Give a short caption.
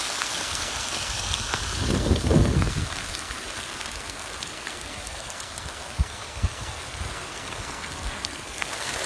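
Floodwater rushing and splashing as it pours over rock and streams across a dirt trail.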